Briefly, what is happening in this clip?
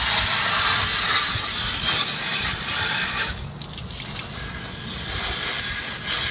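Garden hose spraying water onto a hard plastic RC truck body, rinsing off paint loosened by oven cleaner: a steady hiss of spray.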